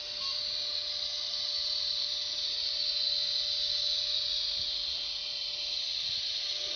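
N-scale model train running along the layout track: a steady high whirring hiss of the small motor and wheels on the rails, with a thin steady whine under it.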